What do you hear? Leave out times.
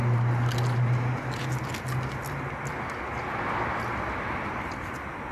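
Street traffic.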